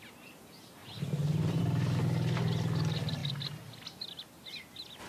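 African elephant giving one low rumble, lasting about two and a half seconds from about a second in. Small birds chirp faintly in the background.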